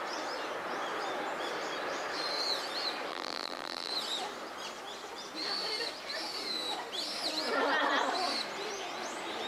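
Wild songbirds chirping and calling over and over among the cherry trees, with a louder burst of calls about seven and a half seconds in.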